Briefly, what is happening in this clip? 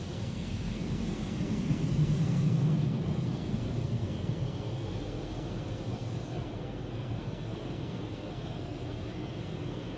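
Automatic soft-touch car wash heard from inside a minivan's cabin: a steady rumble of the wash equipment, with water spray and cloth strips washing over the windshield.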